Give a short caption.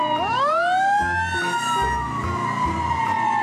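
Fire engine siren wailing.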